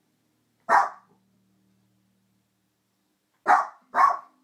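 Small dog barking: one sharp bark about a second in, then two quick barks close together near the end.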